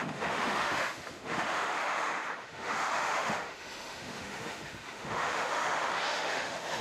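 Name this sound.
skis on snow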